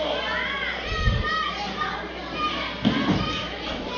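Children in a crowd shouting and calling out with high, wavering voices, heard through the room, with two low thumps about a second in and near the end.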